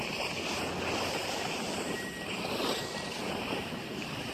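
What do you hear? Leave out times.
Wind buffeting the phone microphone, a steady rushing noise that swells and fades.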